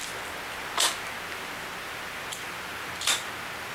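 Two short, light clicks about two seconds apart over quiet room tone.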